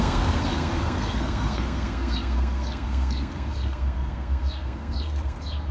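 A small bird chirping over and over, about two short downward-sliding chirps a second, over a steady outdoor hiss and a low rumble.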